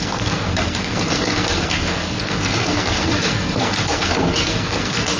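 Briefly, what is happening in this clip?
Hand whisk mixing flour into cake batter in a bowl, giving continuous clinking and scraping against the bowl.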